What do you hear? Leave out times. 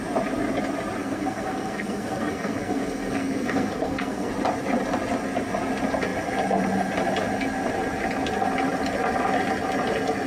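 H0e model train running: the small electric motor of a Posch C50 model locomotive hums steadily while the wheels of the metal-built wagons click over rail joints and points.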